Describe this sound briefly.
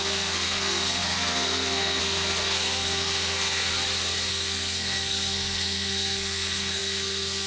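Electric motor and main rotor of a KDS 450 Quiet flybarless RC helicopter running, a steady high whine over a low hum whose pitch wavers slightly as the throttle and pitch shift.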